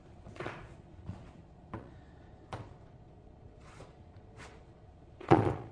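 Light clicks and taps as a fixed-blade survival knife is handled and sheathed in its leather sheath, then a louder thud near the end as it is set down on the workbench.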